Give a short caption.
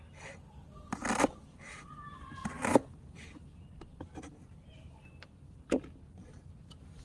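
A small knife slicing a red onion on a miniature wooden cutting board: crisp cuts with the blade tapping the wood, irregularly spaced.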